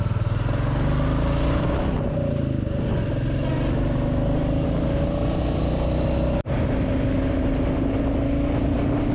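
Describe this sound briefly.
Royal Enfield Classic 350's single-cylinder engine running steadily at riding speed, with wind noise on the camera microphone.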